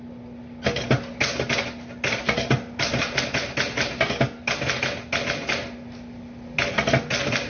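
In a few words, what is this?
typewriter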